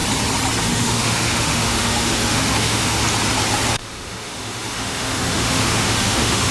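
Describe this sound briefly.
Steady rushing noise spread across all pitches.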